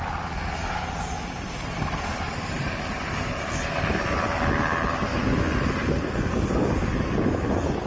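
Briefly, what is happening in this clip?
Black Hawk-type military utility helicopters with water buckets slung beneath them, their rotors and turbine engines running as they fly past.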